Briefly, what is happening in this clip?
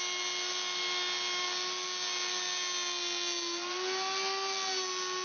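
Plunge router, mounted under a table, running with a large tongue-and-groove tongue cutter as it mills a tongue along the edge of a pallet plank. The motor's steady high whine wavers in pitch several times as the wood is fed through the cutter.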